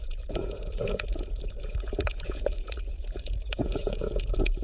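Underwater bubbling and gurgling water sound: a continuous stream of small, irregular bubble pops over a low rumble.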